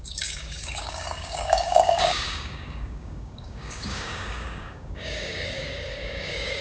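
Sake poured from a bottle into a stemmed wine glass, a splashing trickle lasting about two seconds whose pitch rises as the glass fills. This is followed by several long breaths through the nose as the sake in the glass is smelled.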